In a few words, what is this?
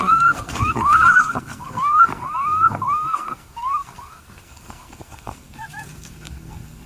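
dog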